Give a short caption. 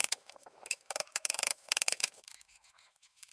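Claw hammer driving nails into pallet-wood boards: a run of sharp strikes.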